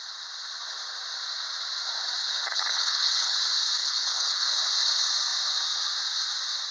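1930s Girard whistling train station's built-in electric whistle blowing, a steady, loud, airy hiss-like whistle. It swells through the middle and eases off near the end.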